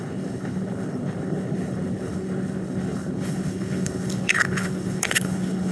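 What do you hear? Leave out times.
A few sharp crunches of granular surface ice.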